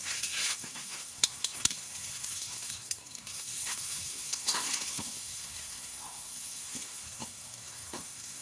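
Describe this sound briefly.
Eggs with malunggay (moringa) leaves sizzling steadily in hot oil in a metal pan, while a slotted metal spatula scrapes and clinks against the pan in repeated bursts of stirring.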